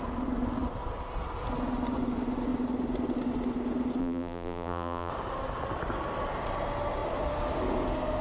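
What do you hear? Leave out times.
Dualtron Thunder electric scooter on the move: wind on the microphone and road rumble.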